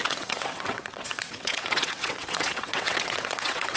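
Plastic bag of frozen salmon fillets crinkling as hands tear it open and rummage inside, pulling out the individually vacuum-sealed fillet packs; a dense run of irregular crackles.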